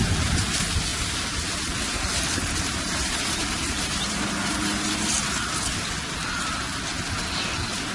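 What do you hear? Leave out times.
Outdoor ambience at the water's edge.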